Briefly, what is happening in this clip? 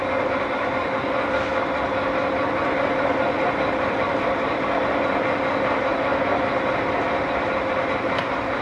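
Nishimori engine lathe running under power with its 3-jaw chuck spinning: a steady motor and headstock gear drive hum with a faint high whine.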